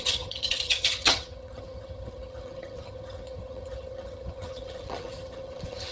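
A quick run of sharp clicks over about the first second and a half, then only a steady high-pitched hum.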